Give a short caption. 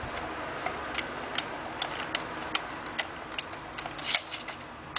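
Clockwork wind-up robot toy: its key is turned with a run of ratcheting clicks.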